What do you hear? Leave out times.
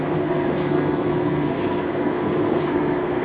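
Steady hiss with a faint low hum and no distinct events: the room tone and noise floor of the recording.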